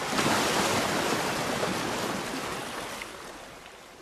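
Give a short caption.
Ocean surf.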